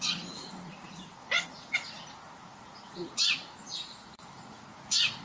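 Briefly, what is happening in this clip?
Domestic cat chattering at birds.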